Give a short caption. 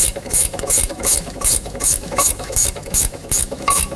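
Ratchet backing out the 17 mm brake caliper bracket mounting bolts.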